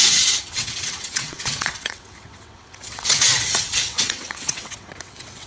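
Rustling and scraping handling noise as a tape measure and a lavalier mic cable are slid along and repositioned, in two bursts about three seconds apart with scattered small clicks between.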